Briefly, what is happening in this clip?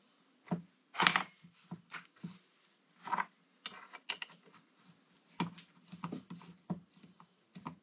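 Small metal parts and hand tools clinking and knocking in irregular clusters of sharp clicks, as brake caliper bolts and pins are handled and fitted on a workbench.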